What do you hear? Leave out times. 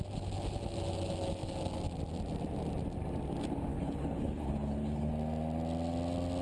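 Motorcycle engine running under way, heard from the rider's seat over wind noise.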